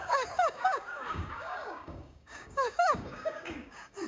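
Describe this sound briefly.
Several people laughing in repeated bursts, with short cackles that fall in pitch.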